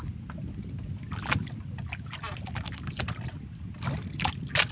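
Wind buffeting the microphone over a small outrigger canoe drifting at sea, with water lapping and slapping against the hull and bamboo outriggers in short splashes, a few of them about one and a half seconds in and again near the end.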